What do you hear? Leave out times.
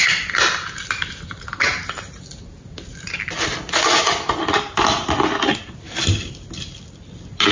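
Plastic containers and a glitter bottle handled, tapped and shaken over a glass baking dish as glitter and slime ingredients are emptied in: irregular clicks, rattles and rustling.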